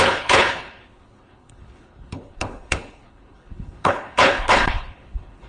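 Hammer striking the end of an unannealed copper rivet set through sheet metal on a steel bench block: sharp metallic blows with a brief ring, coming in quick runs about a third of a second apart. Two loud blows open it, three lighter taps follow about two seconds in, three loud blows come about four seconds in, and a light tap near the end.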